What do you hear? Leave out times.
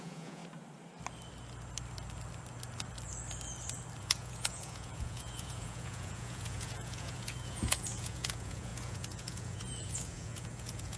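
Lit charcoal briquettes under a cast iron Dutch oven crackling, with scattered sharp ticks and pops over a steady low hum.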